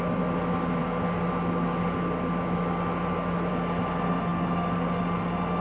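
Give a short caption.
Droning ambient live score: a low tone and a higher tone held steady under a dense, grainy, rumbling noise layer.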